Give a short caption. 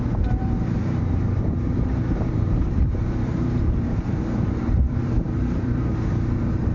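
Mercury outboard motor running steadily at speed under the load of a towed banana boat, with water rushing in the wake and wind noise on the microphone.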